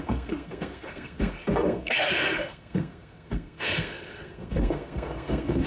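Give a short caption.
A cat batting a balloon around a carpeted hallway: scattered soft bumps and scuffles from the balloon and paws.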